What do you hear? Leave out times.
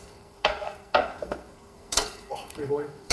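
Metal kitchen utensils and pots clattering and clinking: an irregular series of sharp knocks, several ringing briefly.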